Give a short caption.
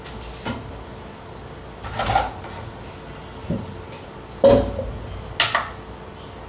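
Kitchenware handled on a wooden worktop.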